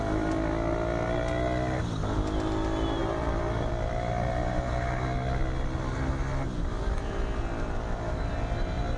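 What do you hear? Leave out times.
Motorcycle engine accelerating through the gears.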